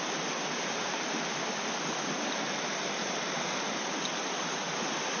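Steady rush of a shallow, rocky trout stream pouring through riffles and over stones.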